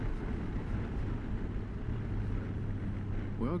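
Honda Gold Wing flat-six engine running steadily at cruising speed, with a low, even hum under road and wind noise rushing over the microphone.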